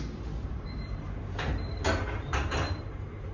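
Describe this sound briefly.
A 1995 GoldStar lift's doors sliding shut.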